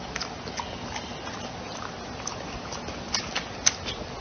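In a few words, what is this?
dog chewing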